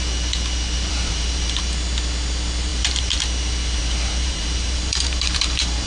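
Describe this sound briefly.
Computer keyboard keystrokes, faint.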